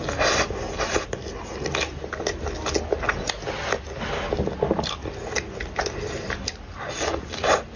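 A person chewing and biting into a soft cream-topped pork-floss cake, with many irregular wet mouth clicks and smacks.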